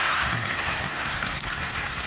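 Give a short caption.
Burning wooden shed crackling and popping in a fully involved fire.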